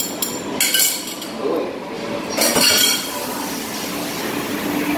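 Bowl, utensil and frying pan clinking and knocking together as beaten eggs are poured into the pan on a gas hob. A quick run of small clinks comes near the start, a louder knock about half a second in and the loudest clatter about two and a half seconds in.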